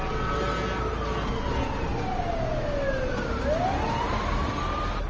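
Emergency vehicle siren wailing over a low traffic rumble. Its pitch falls slowly, then sweeps back up, and the sound cuts off abruptly near the end.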